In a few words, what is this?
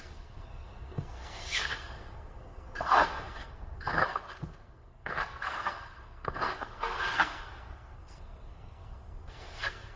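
drywall trowel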